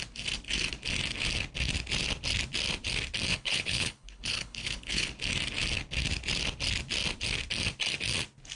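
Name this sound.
hair clip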